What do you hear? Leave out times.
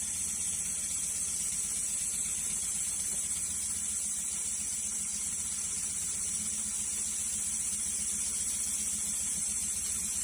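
HighTex 728-30PWW long-arm twin-needle triple-feed sewing machine stitching webbing tape onto tarpaulin edges, a steady rapid clatter of needles and feed.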